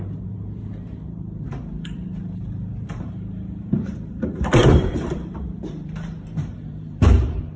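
Closet doors being opened and closed, with two sharp knocks, one about halfway through and one near the end, and a few fainter clicks around them. A steady low hum runs underneath.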